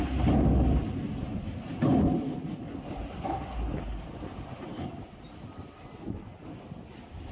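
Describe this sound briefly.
Heavy trucks climbing a steel ferry loading ramp: deep diesel engine rumble with repeated clanks and metallic rattling as the wheels roll over the ramp's steel plates and joints.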